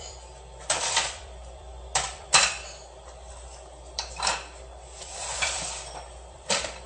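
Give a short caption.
Knocks and clatter of kitchen work at a cutting board and counter: about five sharp strikes.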